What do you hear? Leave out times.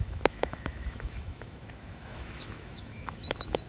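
Wind rumbling on the microphone, with scattered light clicks and rustles of footsteps on dry, tilled soil.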